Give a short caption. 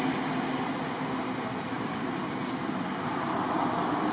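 Motor vehicle engines running steadily, swelling louder and fading several times as vehicles pass.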